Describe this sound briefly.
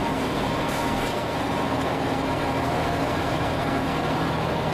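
Scania N94UA OmniCity bus running on the move, heard from inside the passenger saloon.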